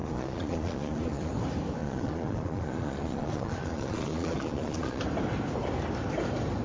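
Outdoor ambience: a steady low rumble, with a series of short sharp clicks and taps starting about halfway through.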